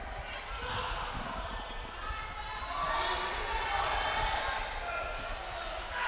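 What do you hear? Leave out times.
Spectators talking and calling out in an echoing gymnasium, a loose background of many voices.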